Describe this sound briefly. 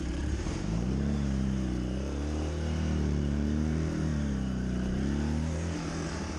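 The flat-twin engine of a Ural 750 cc sidecar motorcycle running under way.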